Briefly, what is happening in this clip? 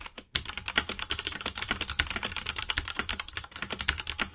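Continuous fast typing on a Ducky Year of the Rat mechanical keyboard fitted with stock Cherry MX Black linear switches: a dense run of key clacks.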